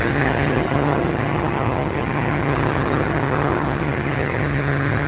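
Vehicle engines idling steadily, a constant low hum with a hiss over it.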